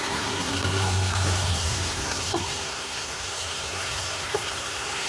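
Barnsley lamb chops sizzling in a frying pan on an induction hob, freshly turned, with a steady low hum under the sizzle. A few light clicks come through, one sharper about two and a half seconds in.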